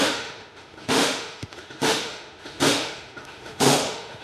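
Pneumatic impact wrench run in five short bursts about one a second, each cutting in sharply with a rattling hiss and tailing off, as the rear wheel or suspension fasteners are worked.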